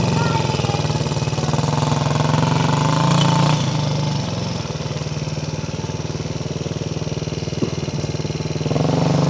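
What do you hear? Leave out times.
Small youth ATV engine running steadily, fading as the quad moves away and growing louder again as it comes back close.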